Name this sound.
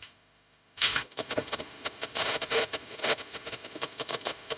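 typewriter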